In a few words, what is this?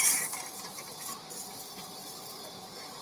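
electrocautery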